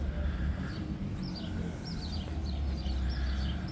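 Small birds chirping, short high sweeping notes coming several times a second, over a steady low rumble.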